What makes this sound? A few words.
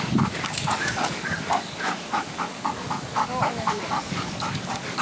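dog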